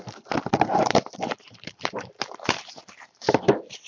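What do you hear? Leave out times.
Panini Court Kings trading-card hobby box being opened by hand.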